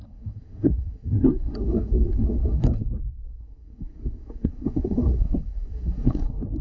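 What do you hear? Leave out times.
Muffled underwater sound picked up by a submerged camera: a heavy low rumble with many scattered knocks and clicks as the detectorist moves and searches the lake bottom.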